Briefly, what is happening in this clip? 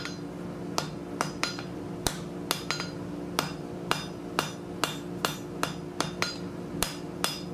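Hand hammer blows on a glowing steel scroll lying on the anvil face, forge welding the branch joint.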